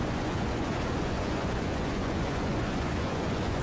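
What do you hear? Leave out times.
Animal stampede rumble, very loud and heavily distorted: a dense, steady roar with no rhythm or breaks.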